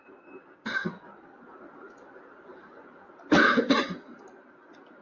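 A person coughing: once about a second in, then twice in quick succession about three and a half seconds in, over steady background noise.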